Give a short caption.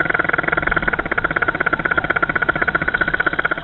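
Engine of a radio-controlled scale model fishing boat, running at a steady, fast, even chug.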